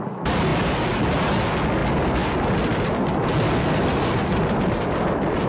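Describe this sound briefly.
Bombs exploding and guns firing during an air raid: a run of separate bangs and blasts.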